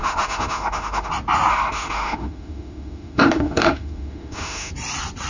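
Charcoal stick scratching on sketchbook paper in rapid repeated downstrokes as a tone is shaded in, stopping about two and a half seconds in. Two short, sharper sounds follow about a second later.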